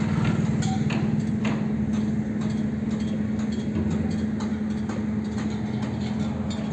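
An engine running with a steady low hum, with scattered short knocks and clanks from construction work on a concrete building frame.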